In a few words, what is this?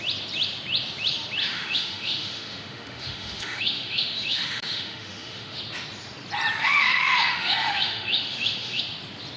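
rooster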